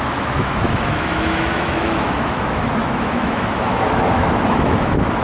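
Steady outdoor background rumble and hiss, like road traffic, with a single short knock about four and a half seconds in.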